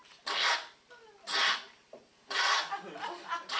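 A choir's voices making four short, breathy hissing bursts, about one a second, with faint sliding vocal sounds in between: free vocal improvisation.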